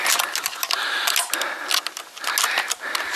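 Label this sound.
footsteps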